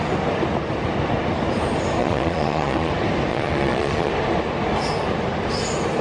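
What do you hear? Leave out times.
Loaded open freight wagons rolling past: a steady rumble and clatter of steel wheels on rail.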